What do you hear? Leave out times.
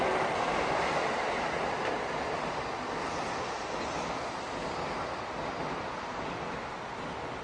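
An E259 series Narita Express electric train running past: a motor whine whose pitch falls slightly over wheel-on-rail rumble.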